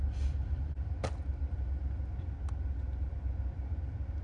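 Steady low rumble of a car, heard from inside the cabin, with one sharp click about a second in.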